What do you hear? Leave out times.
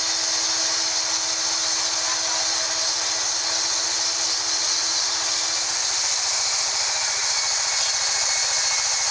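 Large vertical band saw running steadily: a continuous high hiss over a steady hum.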